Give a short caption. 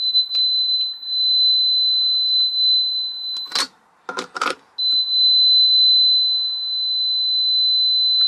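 Plug-in mains socket tester being pushed into a UK three-pin socket with plastic clicks and knocks.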